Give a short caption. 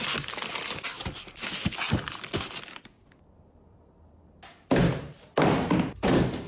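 Unboxing and tidying handling sounds: a box cutter slitting the packing tape on cardboard cartons, packaging crinkling and tearing.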